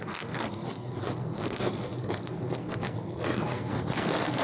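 Handling noise on a phone's microphone: irregular crackles and rustles as the phone is held and shifted against clothing.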